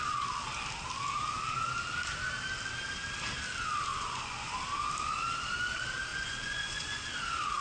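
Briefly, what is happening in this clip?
Emergency vehicle siren sounding a wail.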